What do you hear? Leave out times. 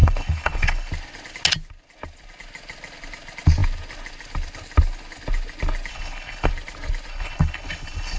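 Enduro dirt bike riding rough forest singletrack at low speed.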